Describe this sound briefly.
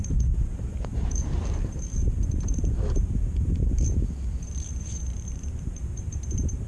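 Wind buffeting an outdoor microphone in a rising and falling rumble.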